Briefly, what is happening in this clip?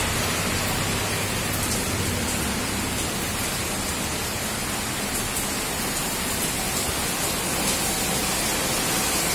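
Steady heavy rain falling on a road, roof and garden plants.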